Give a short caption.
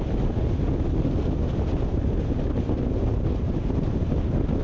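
Steady, loud rush of wind and road noise from a car driving at highway speed.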